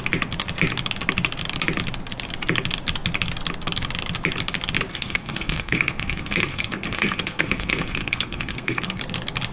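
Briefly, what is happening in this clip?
Fast continuous typing on a Klippe T R4 mechanical keyboard with stock Mauve switches on an aluminium plate, damped by case foam, with GMK Botanical keycaps: a dense, steady stream of keystroke clacks.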